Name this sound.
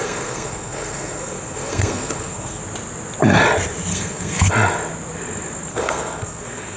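breathing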